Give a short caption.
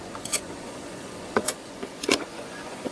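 Scattered light clicks and taps of a wooden lid being fitted and pressed down onto a wooden box.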